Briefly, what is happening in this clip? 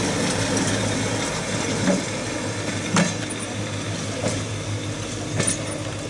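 SNCF X 2800 diesel railcar's engine running steadily with a low hum, slowly fading, with a few short sharp clicks.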